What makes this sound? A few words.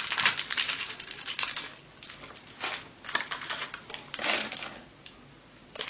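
plastic wrapper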